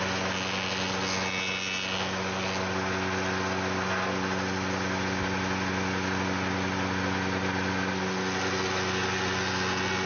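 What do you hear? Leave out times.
Bench spindle shaper running with a steady motor hum, its cutter head machining a wooden board.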